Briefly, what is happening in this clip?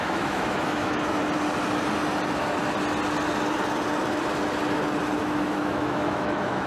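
Heavy-duty face lathe and its electric drive motors running: a steady machine noise with a hum that fades in and out.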